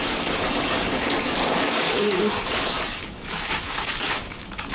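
Plastic packaging rustling and crinkling in irregular surges as a clear plastic bag holding a fabric pouch is handled and lifted out of a parcel.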